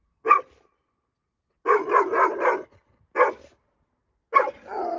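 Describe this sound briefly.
Nine-month-old female Dogo Argentino barking at a stranger, defensive-aggressive barking.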